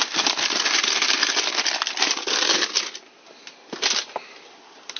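Thin plastic drink bottles crinkling and rustling as a hand grips and shifts them, for about three seconds, then a brief rustle about four seconds in.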